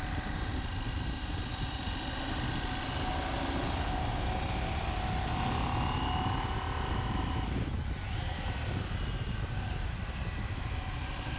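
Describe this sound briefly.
KTM 790 Adventure's parallel-twin engine under way, pitch climbing as it accelerates and dropping at each gear change, several times over. A constant low rumble of wind on the microphone runs underneath.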